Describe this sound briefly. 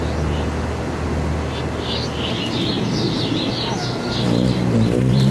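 Birds chirping in repeated bursts of high, quick notes, with short whistled calls between them.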